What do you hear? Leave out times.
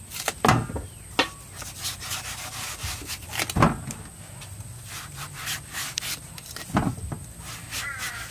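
Large kitchen knife cutting watermelon, the blade rasping through rind and flesh.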